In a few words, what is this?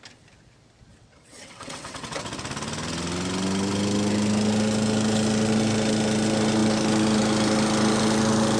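lawn mower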